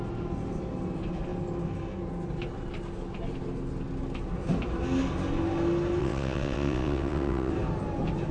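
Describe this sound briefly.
Dennis Dart SLF bus heard from inside the saloon while under way.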